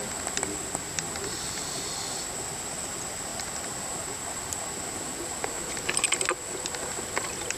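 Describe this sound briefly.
Underwater sound picked up through a camera's waterproof housing: a steady hiss and faint high whine.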